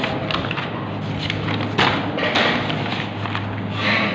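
Handling noises of paper notes on a tabletop: a few knocks and taps, then a short rustle of paper being slid away near the end, over a steady low hum.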